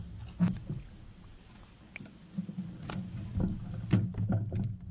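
Irregular knocks and bumps on a fishing boat as a just-landed catfish is handled, over a low steady hum.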